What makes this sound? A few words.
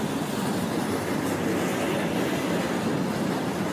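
freight train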